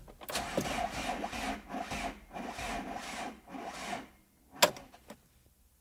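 An old van's starter motor cranking the engine heavily for about four seconds without it catching, then a click near the end as the key is released. The sluggish cranking points to a weak battery: the van is later jump-started.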